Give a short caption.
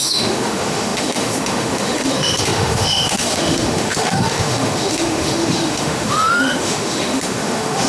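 Scattered short, high chirping and squeaking calls, some rising quickly in pitch, from small animals.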